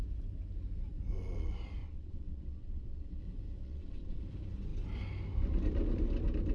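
Steady low rumble of a ride on an open chairlift, wind and lift noise together, growing louder for about a second and a half near the end.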